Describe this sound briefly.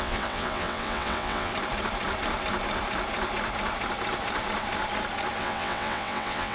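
Ford 390 FE V8 idling with its valve covers off: a steady rapid clatter from the valvetrain and a wet, hissing splash of oil flowing over the rocker arms.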